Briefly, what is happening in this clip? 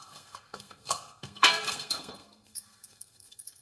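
Dough being kneaded by hand in a stainless steel bowl.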